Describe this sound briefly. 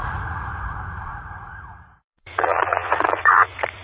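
Police siren wailing.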